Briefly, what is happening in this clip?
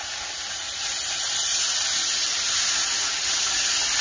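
Beef broth poured into a hot stainless skillet of browned beef and flour roux, hissing and sizzling as it hits the hot pan and flashes to steam, deglazing the pan.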